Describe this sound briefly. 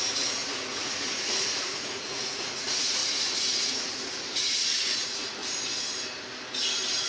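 Double-stack container cars of a freight train rolling past on a curve: a steady, loud rolling noise of wheels on rail with squealing wheels.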